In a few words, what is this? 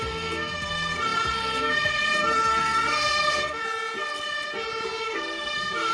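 fire engine siren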